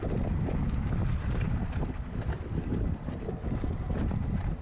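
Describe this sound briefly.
Mountain bike rolling fast downhill over brick paving, rattling and knocking, with wind buffeting the microphone throughout.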